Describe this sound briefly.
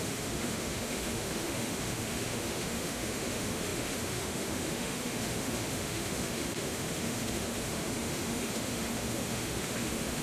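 Rushing water.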